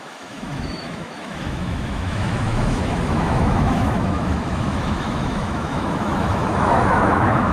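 Road traffic: cars driving past close by on a busy road, a steady noise that swells louder near the end.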